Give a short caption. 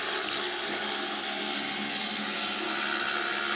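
H0-scale model tram with a Bec-Kits motor drive running on its track: a steady whirring of the small electric motor and gears, with the wheels rolling on the rails.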